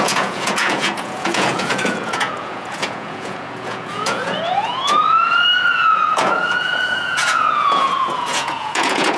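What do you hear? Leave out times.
Microwave oven's sheet-metal outer cover being pried and worked loose with a screwdriver: repeated clanks, knocks and scrapes of thin metal.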